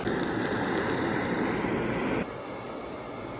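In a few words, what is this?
blowtorch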